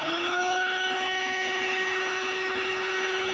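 Electric air pump of a Contour Power Bed (Mattress Genie) inflatable bed wedge switching on, its whine rising in pitch for about half a second and then running at a steady, loud hum as it inflates the wedge under the mattress.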